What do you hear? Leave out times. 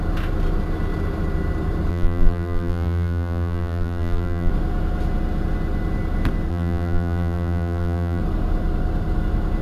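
Heuliez GX 137 city bus's diesel engine running on the move, heard on board.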